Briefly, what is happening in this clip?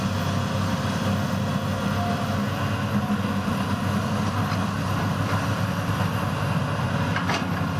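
John Deere 330C LC excavator's diesel engine running steadily under load as the machine digs and swings its boom, with a few short knocks along the way.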